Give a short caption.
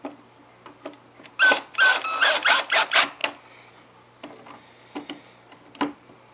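Powered Phillips screwdriver driving the small screws that hold the turntable's metal cable plate.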